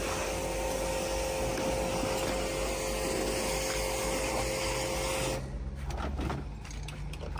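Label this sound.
machine motor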